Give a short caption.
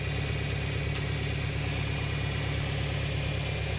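John Deere 3010 tractor engine running steadily, heard up close from the operator's seat beside the exhaust stack.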